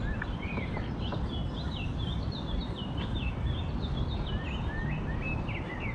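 A songbird singing a long, unbroken run of quick chirps and short whistled slurs, over a steady low outdoor rumble.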